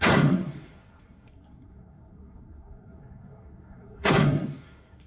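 Two rifle shots from an AR-style rifle in .300 Blackout firing 125 grain full metal jacket rounds, about four seconds apart. Each is a sharp crack with a short echo, followed by a few faint ticks.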